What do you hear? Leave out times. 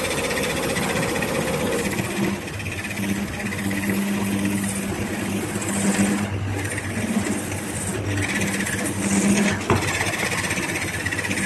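Hand-held turning tool cutting a spinning bowl blank on a BURT wood lathe, a continuous rough cutting noise over the lathe's running motor, with a few brief breaks in the cut.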